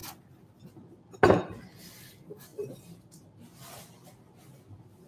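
Tableware and boxes being handled and set down: one sharp knock about a second in, then light clicks and rustles.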